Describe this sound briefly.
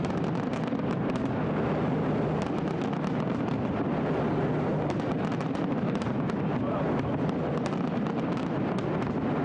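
Fireworks finale barrage: many aerial shells bursting in rapid succession, a loud, unbroken rumble of bangs and crackle with no pause.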